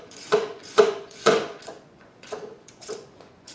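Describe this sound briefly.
Stubby hand ratchet clicking in short, uneven runs of strokes as the 14 mm lower mounting bolt of the alternator is worked loose.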